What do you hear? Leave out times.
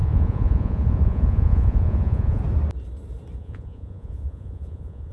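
Road noise inside a car's cabin at highway speed: a steady low rumble of tyres and engine.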